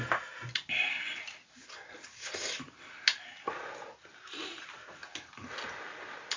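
Two people eating tteokbokki: chewing and slurping of chewy rice cakes in spicy sauce, with a few sharp clicks of chopsticks against ceramic bowls.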